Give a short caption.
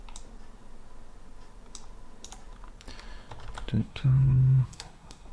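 Computer keyboard keystrokes and mouse clicks, scattered and irregular, while keyboard shortcuts are used in 3D modelling software.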